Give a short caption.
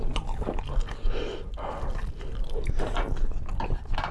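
Close-miked chewing and biting of a sauce-coated chunk of canned Spam: wet mouth clicks and smacks throughout, with a few louder mouth sounds along the way.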